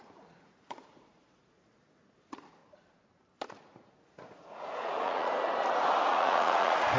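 Tennis balls struck by rackets in a grass-court rally: five sharp strikes about a second apart over a quiet crowd, beginning with the serve. About five seconds in, crowd applause and cheering swell up and stay loud.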